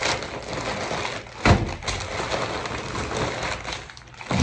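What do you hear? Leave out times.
Plastic mailer bags crinkling and rustling as they are handled and opened.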